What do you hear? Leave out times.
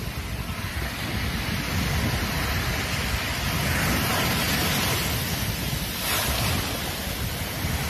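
Ocean surf.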